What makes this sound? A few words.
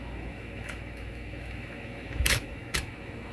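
lock and key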